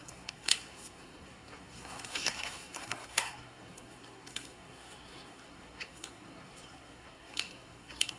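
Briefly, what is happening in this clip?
Close-up eating sounds: chewing and mouth noises as noodles are eaten with chopsticks from a plastic bowl, with scattered light clicks of the chopsticks.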